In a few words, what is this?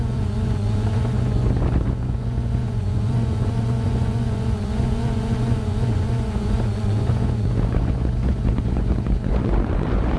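drone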